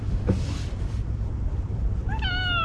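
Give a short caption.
A cat meowing again and again.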